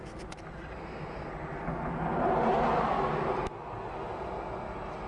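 A vehicle engine running steadily as a low rumble. A rushing noise swells over about two seconds and cuts off suddenly with a click about three and a half seconds in.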